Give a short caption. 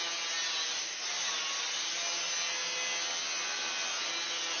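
Angle grinder with a cutting disc cutting through a metal sink top, running steadily at full speed with a constant whine.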